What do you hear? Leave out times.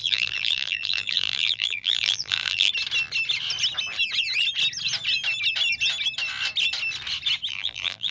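Javan mynas chattering noisily, many harsh squawks, clicks and whistled calls overlapping without a break. This is a myna lure-call recording.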